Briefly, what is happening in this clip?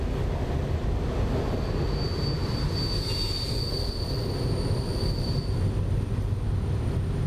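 Train running along the track, heard from on board: a steady rumble of wheels on rails.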